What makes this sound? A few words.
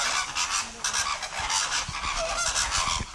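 bird flock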